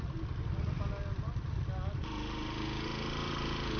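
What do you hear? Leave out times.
Single-cylinder Honda TMX125 motorcycle engine idling with a low, uneven putter.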